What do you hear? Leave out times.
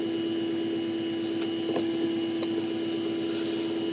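Wood lathe running steadily with a constant hum while a paper towel is pressed against the spinning lacquered platter.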